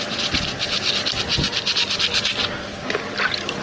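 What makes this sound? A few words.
scrubbing brush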